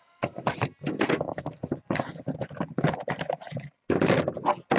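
Cardboard Topps Museum Collection card boxes being handled and moved: a quick run of taps, knocks and light thunks, loudest near the end.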